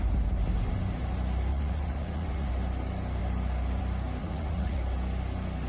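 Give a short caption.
Homemade 40-horsepower twin-engine 350-bar high-pressure sewer jetter running steadily under load, its engines' low hum under a loud hiss from the pump and water jet.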